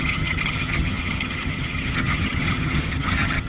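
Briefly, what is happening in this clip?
Skis sliding and scraping over groomed snow, with wind rumbling on the camera microphone. The sound is a continuous rushing noise that swells and eases, with short harder scrapes here and there.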